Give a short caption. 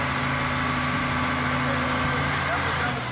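Diesel engine of a ZL50GN wheel loader running steadily.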